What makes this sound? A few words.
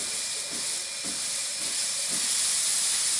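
steam locomotive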